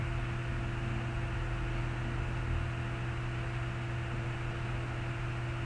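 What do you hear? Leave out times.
Steady electrical hum with a constant background hiss, unchanging throughout.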